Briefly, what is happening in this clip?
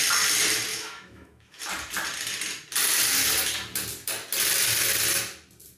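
Hand chain hoist being worked.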